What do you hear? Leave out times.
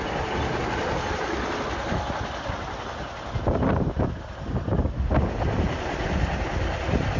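Narrow-gauge diesel locomotive, the Ffestiniog Railway's 'Vale of Ffestiniog', running with a steady low engine rumble while it is set back slowly onto a carriage for coupling.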